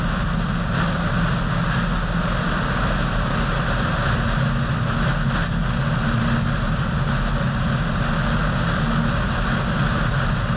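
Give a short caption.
Car driving at a steady speed: engine and road noise at an even level, with a steady low hum.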